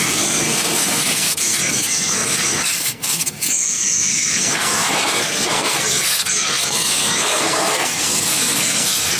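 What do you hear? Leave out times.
Car-wash vacuum cleaner running steadily as its wide ribbed hose sucks dirt off a car's floor mat and carpet, with scattered sharp clicks as grit is picked up.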